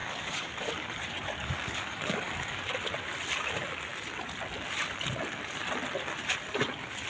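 Floodwater running and splashing along a concrete wall: a steady rush of water with irregular small splashes.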